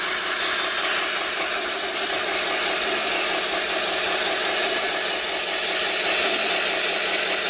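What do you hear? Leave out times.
Engine sound from the onboard sound unit of a 1:16 Tamiya RC Tiger I tank model running continuously, mixed with the model's drive and metal tracks working through deep snow. It grows gradually louder.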